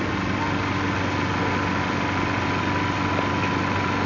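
A steady mechanical hum with hiss and a faint, thin high whine.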